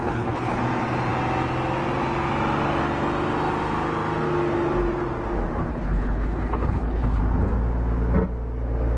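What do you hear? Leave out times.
A 2006 Dodge Charger's 3.5-litre high-output V6 idling steadily.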